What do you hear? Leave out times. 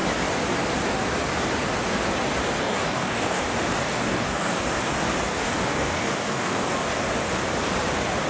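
Steady, loud rush of water falling down the walls of the 9/11 Memorial reflecting pool, a large man-made waterfall cascading into a square basin.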